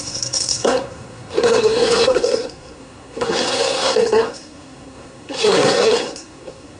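A cat's rattle toy jingling as it is hidden under a cup, a plastic cup set down on a tile floor with a sharp knock about half a second in, then three bouts of plastic cups being slid and shuffled across the tile.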